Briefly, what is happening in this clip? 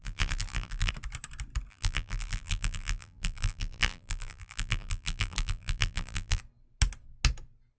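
Fast, continuous typing on a stock Redragon K673 Pro gasket-mount 75% mechanical keyboard, fitted with its stock Redragon Red linear switches and double-shot ABS OEM-profile keycaps.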